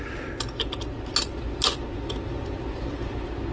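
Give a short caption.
Rubber mallet striking a cutting-board plastic block held against a bent aluminium RC boat rudder, tapping the bent edge back into shape.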